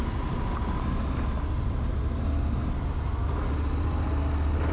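Motorcycle running along the road, its engine a steady low hum under an even rush of wind and road noise.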